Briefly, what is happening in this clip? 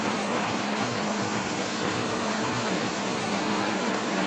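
Laminar flow hood's blower running: a steady rush of filtered air with a low hum, with faint scattered small ticks over it.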